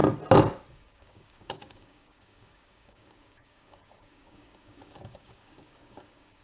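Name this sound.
hammer tap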